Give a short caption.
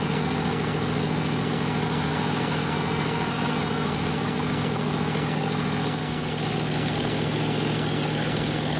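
Band sawmill running steadily, a constant loud drone from its drive.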